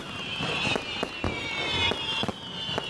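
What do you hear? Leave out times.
Fireworks display going off.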